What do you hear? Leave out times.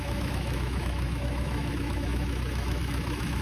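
Fishing boat's diesel engine running steadily under way.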